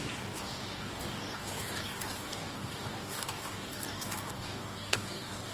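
Liquid poured from a glass jug into a glass as a steady trickle, with a couple of light clicks near the end.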